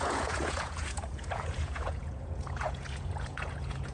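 Kayak being worked under branches blocking a creek: irregular scrapes, knocks and water sloshing against the hull.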